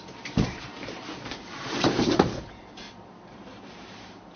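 Empty cardboard furniture box being handled and moved aside: a thump about half a second in, then about a second of cardboard scraping and rustling around two seconds in.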